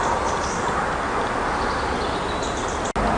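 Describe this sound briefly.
A steady drone of machinery, with small birds chirping over it throughout.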